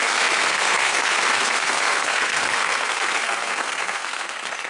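Crowd applause, many hands clapping in a dense patter that fades out steadily and stops just before the end.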